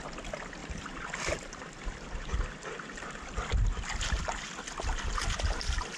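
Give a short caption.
Small shallow stream trickling over rocks and a fallen log, a steady wash of running water with a few faint clicks.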